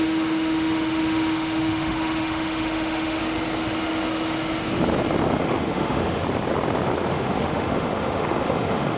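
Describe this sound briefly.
DHC-6 Twin Otter's twin Pratt & Whitney PT6A turboprops running at taxi power, heard from inside the cockpit.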